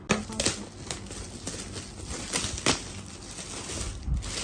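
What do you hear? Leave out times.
Shiny metallic foil gift wrap being torn and crumpled off a gift box.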